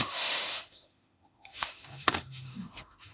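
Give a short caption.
Suzuki Karimun clutch disc handled on a concrete floor.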